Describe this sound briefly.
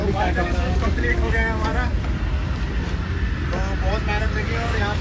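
Steady low rumble of a vehicle engine running close by, with people's voices talking over it.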